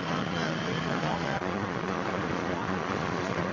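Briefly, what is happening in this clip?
An engine running steadily with a low, even drone, with indistinct voices of the rescue crew over it.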